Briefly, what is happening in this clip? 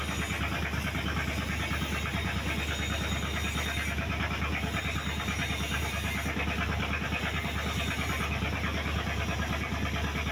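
Fishing boat's engine running steadily under way, heard on board: a constant low hum with a fast, even chugging.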